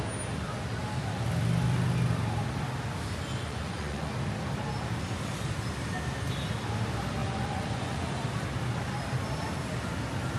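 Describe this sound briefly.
Heavy road traffic at a busy city junction.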